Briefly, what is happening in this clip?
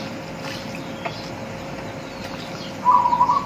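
Birds calling.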